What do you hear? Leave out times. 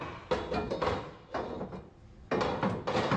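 Irregular metallic clanks and knocks from a tube bender being worked to add a few degrees to a chromoly roll-cage tube bend.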